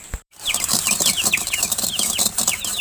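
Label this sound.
birds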